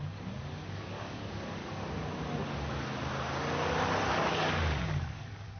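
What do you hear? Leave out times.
Ram 1500 Rebel pickup with its 5.7 HEMI V8 driving past through a wet, muddy trail: the engine rises in pitch as it accelerates, and the tyres' rush through water and mud grows louder.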